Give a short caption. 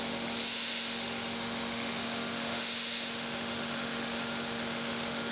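Lathe turning a brass rod against a fixed cutting tool, running with a steady hum.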